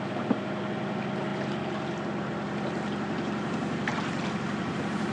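Sailboat's electric drive motor running steadily, a low hum with a few higher tones over it, with a couple of faint clicks.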